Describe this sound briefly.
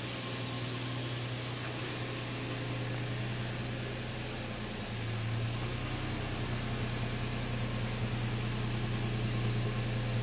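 A 2006 Nissan Xterra's 4.0-litre V6 idling steadily.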